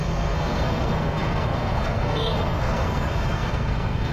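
Motorcycle riding along a road: a steady engine drone and rushing wind and road noise. A short, faint beep comes about two and a half seconds in.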